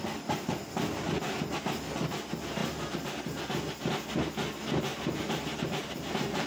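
Christmas carol band's drum played in a quick, steady rhythm, with jingling hand percussion and clapping along.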